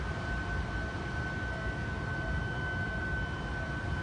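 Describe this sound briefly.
Giant shipyard gantry crane running as it carries a steel ship hull block: a steady mechanical drone with a constant high-pitched whine over it.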